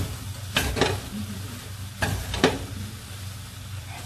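Fried rice noodles being stirred and tossed with wooden chopsticks in a stainless steel pot, with a few sharp clacks against the pot, about a second in and twice a little after two seconds, over a low steady hum.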